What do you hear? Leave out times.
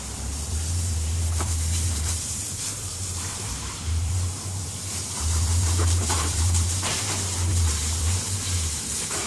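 Water hissing from a garden hose as it sprays the quad bike's body and wheels, with stretches of low rumble coming and going.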